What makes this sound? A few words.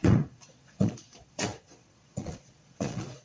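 handling noise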